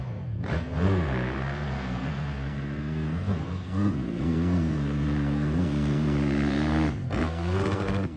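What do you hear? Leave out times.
A 450cc-class dirt bike engine revving hard up a hillclimb, its pitch climbing and dropping again several times as it pulls up the slope.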